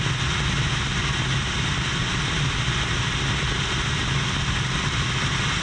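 Aerobatic plane's piston engine and propeller running steadily in flight, heard as a constant low drone under heavy wind rush on the onboard camera; it fades out at the very end.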